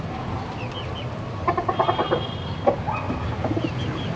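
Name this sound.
chicken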